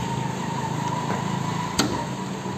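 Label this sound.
hammer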